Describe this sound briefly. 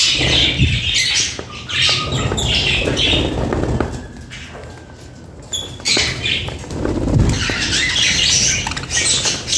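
A small flock of budgerigars chattering and calling at close range in uneven bursts.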